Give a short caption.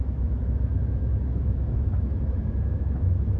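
Steady low rumble of a van travelling at road speed: tyre and wind noise heard from inside the cabin.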